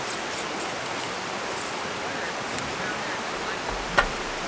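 Steady rush of a flowing creek, with faint clicks of a Jetboil burner being screwed onto its fuel canister and one sharp knock about four seconds in as the canister is set down on the camp table.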